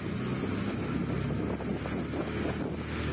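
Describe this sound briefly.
Motor vehicle traffic: engines running steadily and loudly, with a low engine hum that rises and falls slightly now and then.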